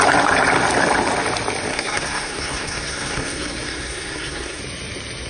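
Hot olive oil and fried garlic sizzling in a pan as chopped tomatoes land in it. The sizzle is loud at first and dies down steadily over a few seconds as the tomatoes cool the oil.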